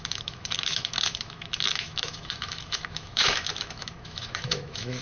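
Foil trading-card booster-pack wrapper being torn open and crinkled by hand: an uneven run of sharp crackles and rips, the loudest about three seconds in.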